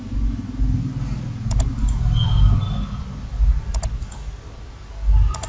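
Computer mouse button clicking three times, about two seconds apart, each click a quick pair of sharp ticks as the button is pressed and let go, over a low background rumble.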